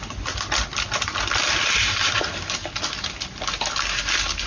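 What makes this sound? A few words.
plastic sheet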